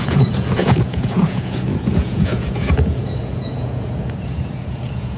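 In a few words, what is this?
footsteps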